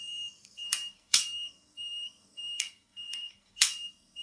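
Diamond ST-20 mixing-valve controller's built-in buzzer sounding an alarm, a high steady beep repeating about three times every two seconds, while the display shows error code E0. Several sharp clicks over the beeping are the loudest sounds.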